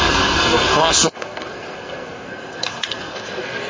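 Ballpark crowd and broadcast noise that cuts off abruptly a little over a second in, giving way to quiet stadium ambience. About three seconds in comes a single sharp crack of a bat hitting a pitched baseball.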